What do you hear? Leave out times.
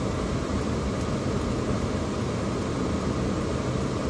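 Steady road noise and engine hum of a car being driven, even throughout with no changes in speed or pitch.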